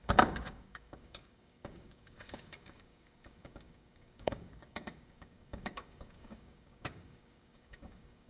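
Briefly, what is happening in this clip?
A snap-off utility knife cutting and scraping at aircraft fabric glued over an aluminium plate.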